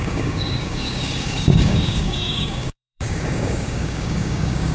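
Steady rumble of motor scooter and motorbike traffic, with a single sharp firecracker bang about one and a half seconds in. The sound drops out for a moment near the middle, then the engine rumble carries on.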